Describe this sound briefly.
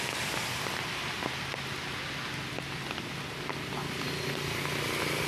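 Rainwater dripping from trees after rain.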